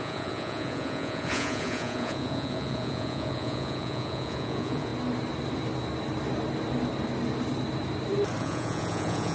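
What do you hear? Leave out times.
Plastic pelletizing line running: a steady machine hum with several steady motor tones, changing abruptly a few times as different parts of the line are heard.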